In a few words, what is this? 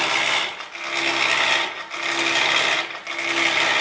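wood lathe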